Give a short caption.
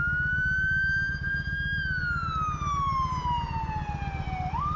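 Kawasaki Vulcan 900 Custom's V-twin idling at a standstill, a steady low rumble. Over it an emergency vehicle's siren sounds.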